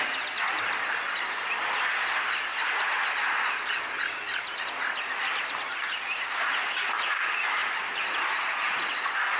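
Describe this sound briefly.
Outdoor morning bird chorus: scattered chirps and calls.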